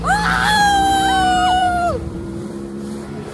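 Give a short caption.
A 60 hp outboard motor drives a speedboat at speed, running steadily throughout.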